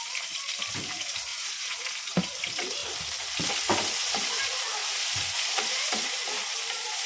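Chopped white onion sizzling in hot oil in a frying pan, with a steady hiss. A wooden spatula stirs it, scraping and tapping against the pan every second or so.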